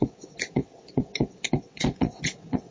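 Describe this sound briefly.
Stylus tip tapping and ticking on a tablet screen while writing by hand.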